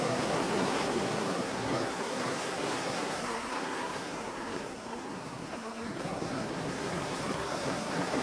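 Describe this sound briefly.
Ocean surf: waves breaking and washing in one after another.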